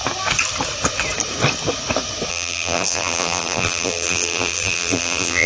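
Close-miked eating sounds: fingers squishing and mixing rice with a mashed food on a banana leaf, with many small clicks and mouth smacks. A brief falling squeak comes near the end.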